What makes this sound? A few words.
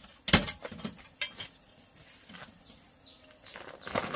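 chicken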